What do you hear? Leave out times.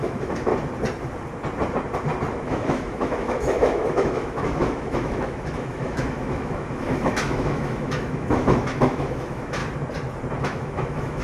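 Ryutetsu 5000 series electric train running at a steady speed, heard from inside the car: a level motor and gear hum under wheels clicking and clattering over rail joints at irregular intervals.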